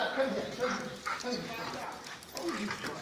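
A working dog vocalising, with the voices of a group of people around it.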